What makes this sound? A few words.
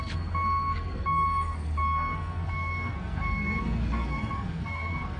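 backup alarm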